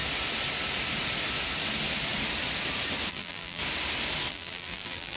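Steady, loud rushing noise that fills the whole sound range and does not change.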